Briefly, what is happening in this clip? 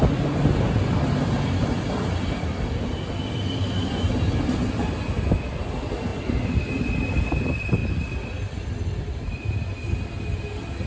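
A České dráhy passenger train rolling past close by: a heavy, steady rumble of steel wheels on the rails.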